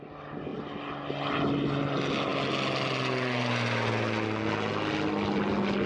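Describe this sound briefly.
Small propeller plane flying low overhead.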